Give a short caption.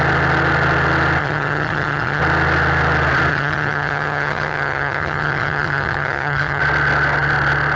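Motorcycle engine running steadily while riding in heavy rain.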